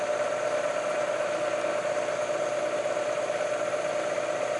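Milling machine's end mill cutting a metal block under power feed: a steady machining hum with one constant tone.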